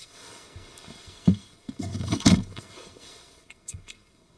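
Handling noise as a freshly caught perch is unhooked with forceps: a thud a bit over half a second in, a louder stretch of rustling and knocking around one and a half to two and a half seconds in, and a few small sharp clicks about three and a half seconds in.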